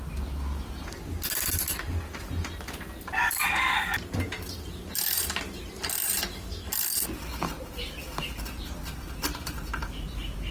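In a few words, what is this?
ratchet wrench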